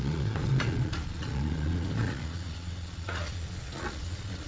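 Spatula stirring and scraping a mash of roasted eggplant, onion and tomato as it fries and sizzles in a non-stick frying pan, with a few sharp scrapes against the pan. A steady low rumble runs underneath.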